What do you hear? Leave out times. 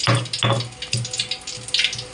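Stone pestle crushing and grinding fried tomatoes, chillies and shallots in a stone mortar: irregular wet squishing and clicks.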